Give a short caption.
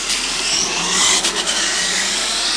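Traxxas E-Revo Brushless Edition RC monster truck driving.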